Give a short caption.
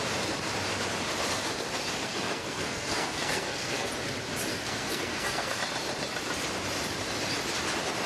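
Double-stack intermodal well cars of a long freight train rolling past: the steady noise of steel wheels on the rails.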